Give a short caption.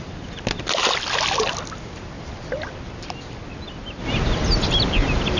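Handling sounds at the water's edge: scattered clicks and knocks from a fishing rod and reel and a just-caught bass being handled, with some water sloshing.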